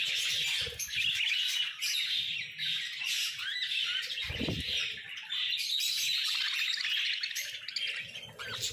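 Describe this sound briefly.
Budgerigars chirping and warbling in a busy, high chatter, with short bursts of wing flapping scattered through it.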